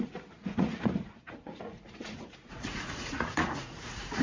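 Clicks and knocks of a box being handled, then a steady hiss with a few sharp clicks and rustles from about two and a half seconds in.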